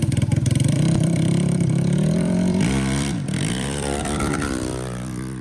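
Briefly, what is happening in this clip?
Sport ATV engines at full throttle, accelerating hard from a drag-race launch, the pitch climbing and dropping back again and again as they go through the gears. The sound jumps abruptly a few times between separate runs.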